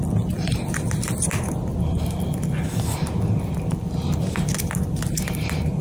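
A hamster nibbling a piece of popcorn: faint, irregular little crunches and clicks, the loudest about a second in, over a low steady hum.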